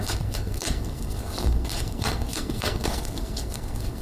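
A tarot deck being shuffled by hand: a quiet string of irregular card clicks and slaps.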